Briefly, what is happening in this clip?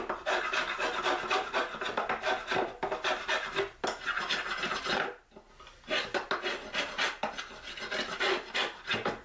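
Steel spokeshave blade shaving an oak axe handle in repeated scraping strokes, smoothing the rounded handle.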